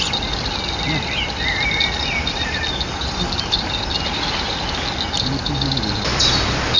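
Crickets chirring steadily in the grass, with a bird chirping faintly a couple of seconds in. Just before the end a much louder rush of noise with knocks cuts in suddenly.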